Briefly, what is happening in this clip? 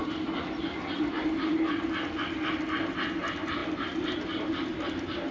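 Tinplate model trains running on three-rail track.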